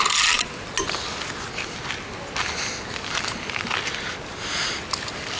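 Close rustling and crunching of dry scrub and pine branches as someone moves through undergrowth, with a loud brushing scrape about half a second in and scattered small cracks of twigs after.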